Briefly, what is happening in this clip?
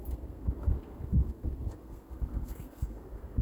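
Soft, irregular low thuds and faint rustling as a Shetland pony's driving harness is handled and buckled on, the pony standing on straw.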